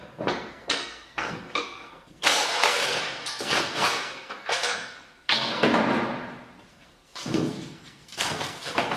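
Irregular clunks, knocks and scrapes of metal and plastic parts while the front bumper of an ATV is unbolted and worked loose: a run of sharp knocks with longer scraping rattles between them.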